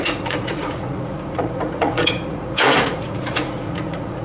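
Metallic clicks and clunks of steel tooling at a metal lathe's tailstock and drill chuck, with one louder clatter about three seconds in, over a steady mechanical hum.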